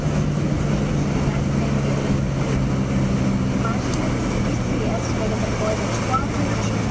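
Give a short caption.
Turbocharged BMW E30's M20 straight-six (2.7 bottom end, 2.5 head, Garrett turbo on 7 psi) accelerating hard through the gears, heard from inside the cabin.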